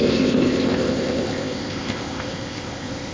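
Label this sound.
kettle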